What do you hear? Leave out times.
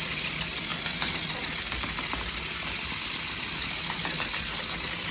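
Steady low hum and hiss with a faint high whine, unchanging throughout, and a few faint soft taps.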